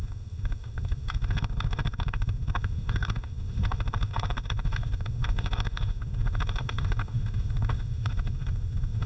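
Vehicle driving over a rough dirt road, heard from inside the cabin: a steady low engine and road rumble with frequent rattles and knocks as it jolts over the bumps.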